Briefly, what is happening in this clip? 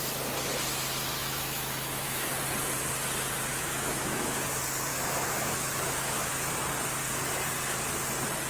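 Pressure washer running steadily: a constant motor drone under the hiss of the spray.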